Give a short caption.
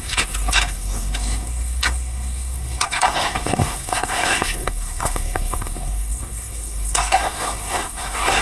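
Metal ladle stirring and scooping through a large metal cooking pot of liquid, with scattered sharp clinks and scrapes against the pot.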